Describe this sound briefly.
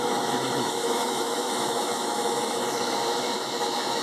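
CNC machine spindle running steadily while a fine engraving bit cuts a thin metal sheet: an even machine hum with several held tones over a hiss of cutting noise.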